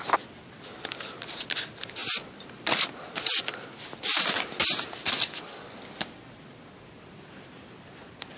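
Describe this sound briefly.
A pencil scratching on lined notebook paper in short strokes.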